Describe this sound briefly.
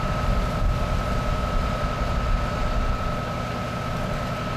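A fire engine's engine and pump running steadily, feeding the hose line, with a constant high whine over a low rumble.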